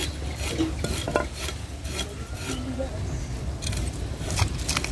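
Knife blade scraping scales off a large carp on a wooden chopping block, in repeated short, rasping strokes.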